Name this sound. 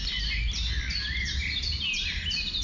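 bird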